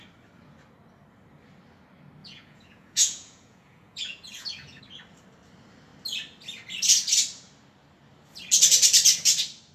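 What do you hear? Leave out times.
Budgerigars chirping and chattering in short bursts.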